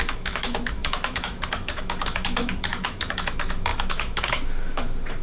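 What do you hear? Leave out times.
Typing on a computer keyboard.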